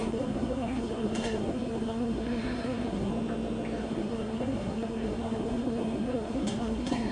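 A steady hum from a household appliance, with a few faint clinks and taps of a drinking cup being handled as it is drunk from and set down.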